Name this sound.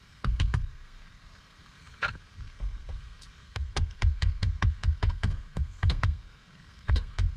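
knocking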